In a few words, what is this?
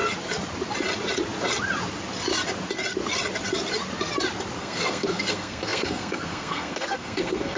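stirring pot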